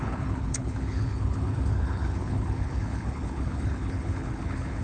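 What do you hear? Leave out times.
Steady low rumble and hum of an idling car engine.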